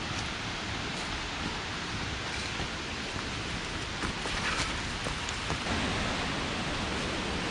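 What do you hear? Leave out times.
Steady rush of water from Ravana Falls, a dense even hiss with no distinct events, growing gradually louder.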